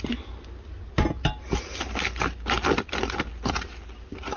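Hand tool digging through worm farm bedding: irregular scrapes, clinks and rustles as it turns the compost, shredded paper and straw and knocks against the side of the bin, starting about a second in.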